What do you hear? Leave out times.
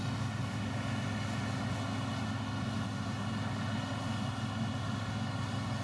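New Holland combine harvester working under load while harvesting grain: a steady heavy engine drone mixed with the constant hum of its threshing machinery.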